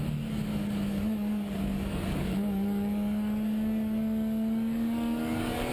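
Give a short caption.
BMW E36 325i Group N race car's 2.5-litre straight-six under hard driving, heard from inside the cabin over road and wind noise.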